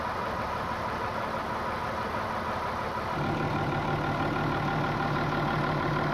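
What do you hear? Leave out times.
Oliver 1850 tractor engine idling steadily.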